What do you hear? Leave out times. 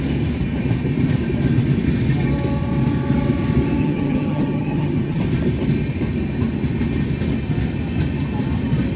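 Kerala Express passenger coaches rolling through at speed: a steady rumble of wheels on rail with sharp clicks over the rail joints.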